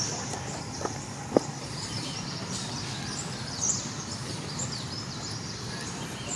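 Steady faint outdoor background with a few short, high bird chirps, and two small sharp clicks about a second in.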